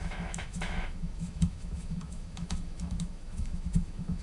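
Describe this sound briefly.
Small clicks and taps of hands fitting screws and nuts on a carbon-fibre racing-drone frame.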